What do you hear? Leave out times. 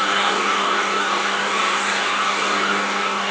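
Mini lathe running steadily while turning an aluminium mandrel, a steady motor hum.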